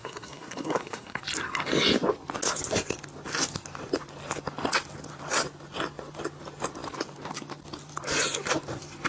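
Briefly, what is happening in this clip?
Close-miked eating sounds.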